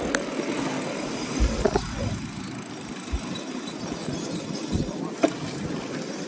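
Bicycle rolling along a tarmac path, its tyre and wind noise picked up by a handlebar-mounted phone, with bursts of rattling and clinking from the bike and mount over bumps about one and a half seconds in and again from the middle of the stretch.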